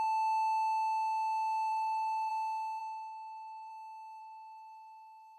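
Heart monitor flatline: one long, droning tone, the sign that the patient's heart has stopped. It holds steady, then fades away over the second half.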